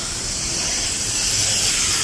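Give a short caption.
Traffic running on a wet road as a LiAZ 5292 city bus pulls up at the stop.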